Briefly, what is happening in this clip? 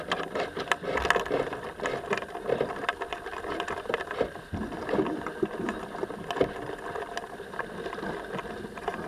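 A sailing keelboat under way: steady wind and water noise with frequent clicks and knocks from the rigging and deck gear.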